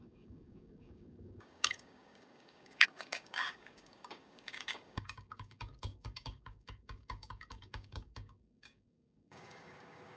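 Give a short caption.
Kitchen preparation sounds: a few sharp taps and clicks.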